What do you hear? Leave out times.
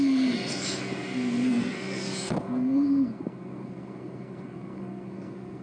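Car wash machinery heard from inside a car.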